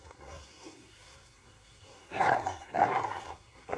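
Dog growling in a few loud, rough bursts, starting a little over two seconds in: the grumbling of dogs at rough play.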